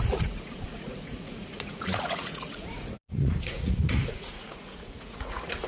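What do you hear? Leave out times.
Water trickling and splashing, with scattered clicks and low thumps.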